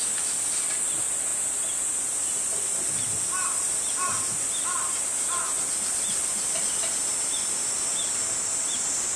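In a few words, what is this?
cicada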